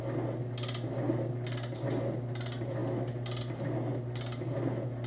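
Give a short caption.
Ammco 7-inch metal shaper taking a roughing cut.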